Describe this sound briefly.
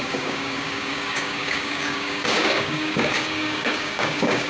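Paper and cloth rustling and crinkling in a few short bursts as a cat shifts under a blanket lying on a sheet of paper.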